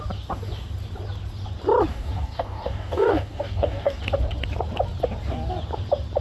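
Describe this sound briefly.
Roosters and hens clucking softly and repeatedly while they feed, with many short sharp clicks of beaks pecking grain off the ground.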